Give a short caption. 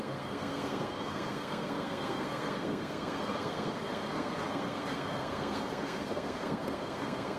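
A JR East Jōban Line train running steadily at speed, heard from inside the carriage: the even rumble of wheels on rail under a constant low hum and a faint high whine.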